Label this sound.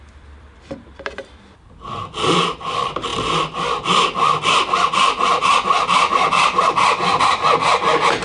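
hand saw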